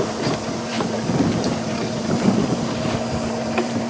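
Small tour boat's engine running with a steady low hum, under wind noise on the microphone.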